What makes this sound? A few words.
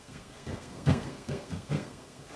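footsteps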